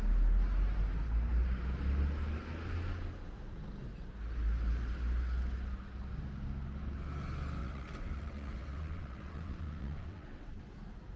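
Road traffic: cars passing, with engine rumble and tyre hiss that swell and fade, loudest about half a second in and again around four and a half seconds in.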